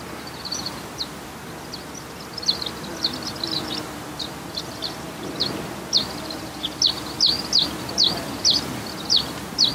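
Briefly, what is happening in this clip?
A bird calling with short, thin, high chirps, each dropping quickly in pitch.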